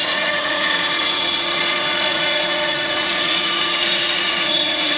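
CNC router spindle and its dust-collection suction running steadily while milling a wooden workbench top: a steady whine with several pitched tones over a constant rushing hiss.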